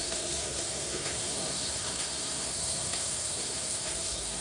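Air compressor running steadily, a low pulsing motor hum under a hiss of compressed air, while it feeds a pressure-test rig at about 20 PSI.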